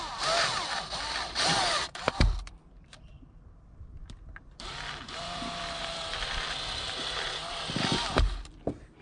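DeWalt 20V brushless cordless drill boring holes into the plastic dash tray of a pickup: two runs of a few seconds each, the motor pitch rising and falling with the trigger, each ending in a sharp knock.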